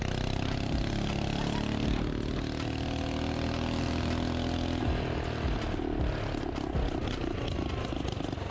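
Mini bike's small single-cylinder engine pulling hard under acceleration, its pitch climbing over the first five seconds or so, then running steadily at speed.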